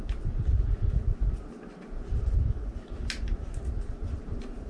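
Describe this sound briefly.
Hands fitting the plastic pedal parts of a kayak pedal drive back together around a bungee cord: uneven low handling bumps with scattered small, sharp clicks.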